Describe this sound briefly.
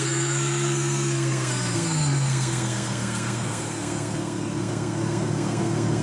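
Underground Racing twin-turbo Lamborghini Gallardo V10 making a pull on a chassis dyno.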